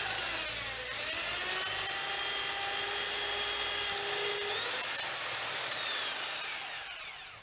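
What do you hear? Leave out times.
Corded electric drill boring through a pine batten.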